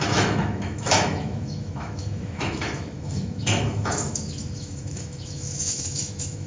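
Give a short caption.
Rusty iron garage door and its creaky mechanism squeaking and scraping in several separate strokes as it is worked.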